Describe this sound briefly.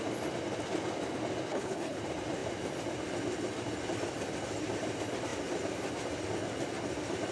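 Loaded iron ore wagons rolling past: a steady rumble of steel wheels on the rails, with light clicking throughout.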